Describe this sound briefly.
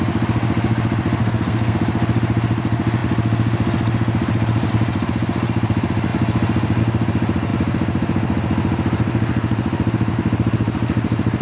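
New Holland Clayson 1545 combine harvester running steadily as it harvests rice: a constant low engine drone with its threshing machinery.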